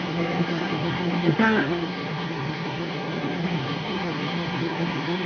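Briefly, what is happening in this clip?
Ghost-box radios sweeping rapidly through stations, mixed with a radio tuned to white noise and played through a speaker.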